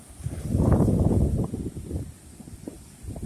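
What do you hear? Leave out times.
Wind buffeting the microphone in irregular gusts.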